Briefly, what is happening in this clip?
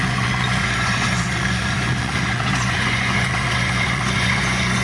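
Diesel engine of earthmoving machinery running steadily.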